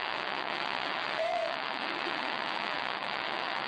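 Steady rush of running water, like a waterfall or fast stream close by, with a brief faint voice about one and a half seconds in.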